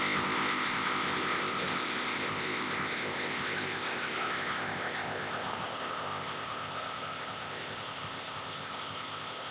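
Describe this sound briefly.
A stream in flood after heavy rain.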